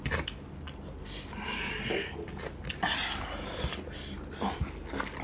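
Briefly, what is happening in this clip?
Close-up eating sounds: chewing and mouth clicks as rice, egg and chicken are eaten by hand, with frequent sharp clicks and smacks from fingers working the food on the plates. A steady low hum runs underneath.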